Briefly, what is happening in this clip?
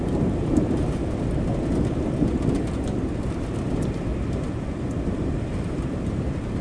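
Thunder and rain.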